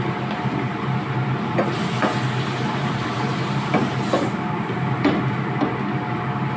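Chicken simmering in soy sauce and water in a frying pan, stirred with a wooden spatula that knocks against the pan several times, over a steady low hum.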